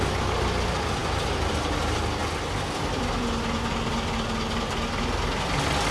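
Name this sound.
backhoe loader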